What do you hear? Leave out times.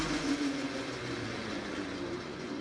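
Compact diesel tractor running while its PTO is switched on and off to spin a rotary cutter (bush hog), shocking the PTO slip clutch to break its friction plates free.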